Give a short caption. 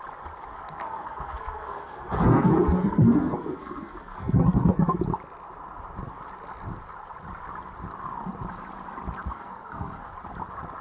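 Muffled underwater pool sound heard through a waterproof compact camera held under water: a steady hiss.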